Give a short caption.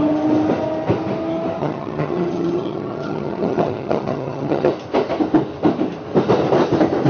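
Kintetsu 9020-series electric train running.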